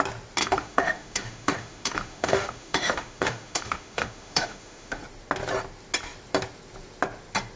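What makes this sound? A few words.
spatula stirring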